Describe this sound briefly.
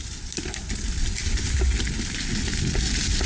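Wind buffeting a mounted action camera's microphone, with the rumble and rattle of a downhill mountain bike riding fast over cobblestones and a dirt trail. Scattered sharp knocks come from the bike hitting bumps.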